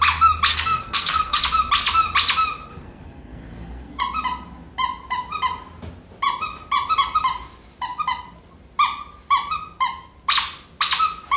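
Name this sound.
squeaky toy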